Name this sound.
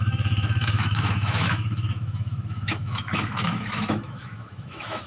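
motorcycle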